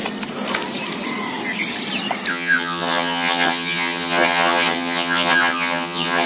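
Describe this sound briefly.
Water splashing and dripping as a cast net is hauled through shallow pond water, with small fish flipping in the net. Birds chirp in the background.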